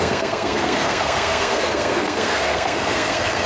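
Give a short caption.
CN freight train's covered hopper cars rolling past: a steady rumble and clatter of steel wheels on the rails, with a steady ringing tone running through it.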